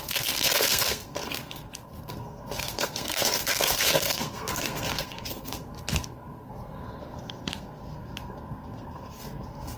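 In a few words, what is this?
foil wrapper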